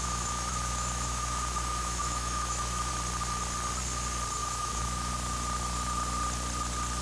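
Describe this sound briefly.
Steady high-pitched whine over a low electrical hum and hiss: noise in an old videotape transfer, with no game sounds standing out.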